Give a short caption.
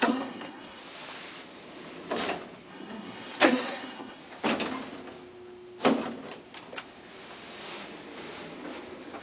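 Old traction elevator's sliding doors opening and closing, with a string of metallic clunks and knocks as the panels move and stop.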